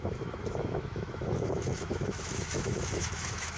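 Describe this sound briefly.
Deutz-Fahr 5660-HTS combine harvester running, its 6.1-litre six-cylinder diesel engine and machinery making a loud, uneven mechanical noise.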